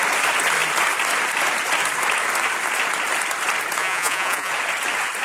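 A large seated audience applauding: dense, even clapping that eases slowly in loudness.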